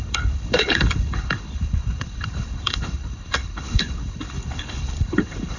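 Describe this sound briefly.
Scattered light clicks and clinks over a low steady rumble.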